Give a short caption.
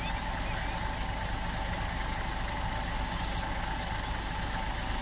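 Safari vehicle's engine running steadily as a low hum.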